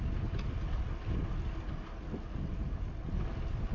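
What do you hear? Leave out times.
Wind buffeting the microphone of a camera on a moving bicycle, a steady low rumble.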